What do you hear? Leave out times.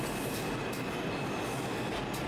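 R142 subway train pulling through the station platform: a steady loud rumble of wheels and running gear on the rails.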